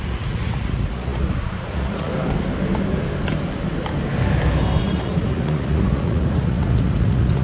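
Steady low rumble of city traffic heard outdoors, with no single event standing out.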